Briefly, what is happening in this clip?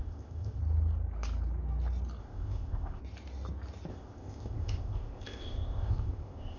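Close-miked chewing of a mouthful of rice and curry, with many small wet mouth clicks, while fingers mix rice on the plate.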